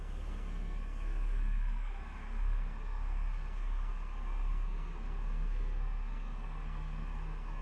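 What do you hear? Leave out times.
Hong Kong double-decker tram running along the street, heard on board: a steady low rumble of wheels on the rails with motor hum, street traffic around it.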